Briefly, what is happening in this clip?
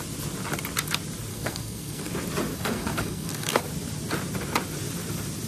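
Cardboard takeaway boxes and paper bags being handled and packed, giving scattered light taps, knocks and rustles over a steady low kitchen hum.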